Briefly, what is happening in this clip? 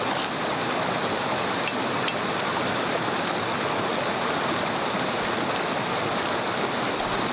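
Forest stream rushing, a steady even wash of water.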